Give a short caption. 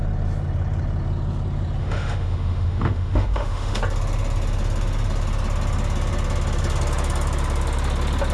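1999 GMC C6500 truck's engine idling steadily.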